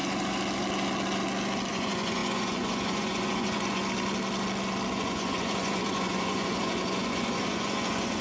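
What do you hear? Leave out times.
Ford GT40 Mk II's 427 cubic-inch V8 idling steadily through its open exhaust pipes.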